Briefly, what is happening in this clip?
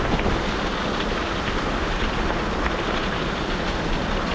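Bicycle tyres rolling downhill over loose gravel: a steady crunching hiss dotted with small stone ticks, mixed with wind buffeting the microphone.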